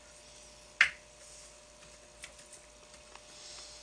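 Small handling sounds of hand-tool work on the metal chassis of a 1/5-scale RC car as a screw is snugged up: one sharp click about a second in, then a few faint ticks.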